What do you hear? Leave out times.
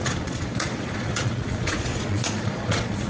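Footsteps on a hard shop floor.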